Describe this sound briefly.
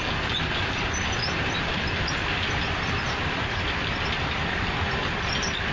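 OO gauge model train running on the layout's track: a steady whirr of the locomotive and rolling wagons.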